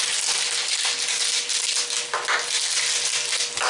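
Small steel carriage bolts and nuts being handled, with a run of light metal clicks and clinks and some rustling as they are set down on a wooden tabletop; a sharper clink near the end.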